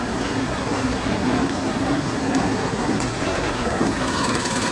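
A motor running steadily with a low drone.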